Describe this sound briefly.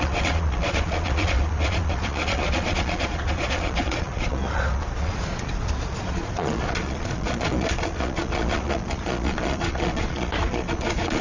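60-grit sandpaper scratching back and forth on the inside of a PVC clock housing, roughing up the plastic for gluing, with a few sharper knocks along the way.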